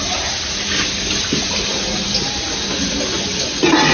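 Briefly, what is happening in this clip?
A steady watery hiss from pots heating on a gas stove.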